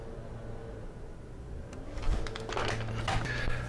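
Handling noise on a workbench: a plastic RC monster truck being set down, with several light clicks and knocks in the second half.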